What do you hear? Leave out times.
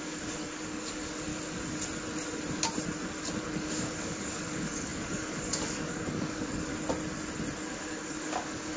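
A spatula scrapes and taps in a nonstick wok, stirring napa cabbage and enoki into simmering sauce.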